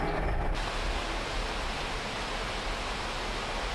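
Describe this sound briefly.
Outdoor ambience: a low rumble with birds chirping in short quick runs of notes.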